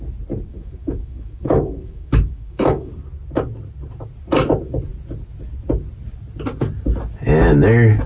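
Scattered clicks and taps of hands handling the rear-view mirror and a plastic sunglass holder against the van's headliner, the sharpest about one and a half seconds in; a short voiced sound comes near the end.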